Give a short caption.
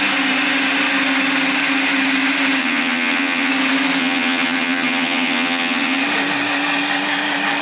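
Three household blenders (Arno Power Mix Plus, Philips Walita and Mondial Turbo Power) running at once, blending carrot chunks with acerola juice: a loud, steady motor whine with the churn of the blades.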